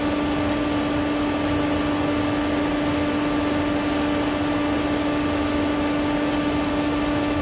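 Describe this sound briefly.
Pusher furnace machinery running with a steady electric hum, a constant pitched drone over even noise.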